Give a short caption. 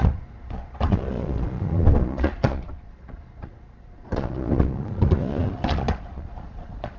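Skateboard rolling back and forth on a miniramp: runs of wheel rumble that swell and fade with each pass, punctuated by sharp knocks as the board hits the ramp and coping.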